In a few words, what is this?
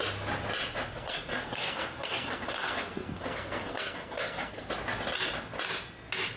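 hammer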